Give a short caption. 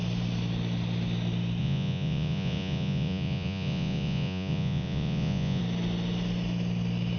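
Cessna 310's twin piston engines and propellers droning steadily in flight, heard from inside the cabin, with a constant deep hum and a steady airflow hiss over it.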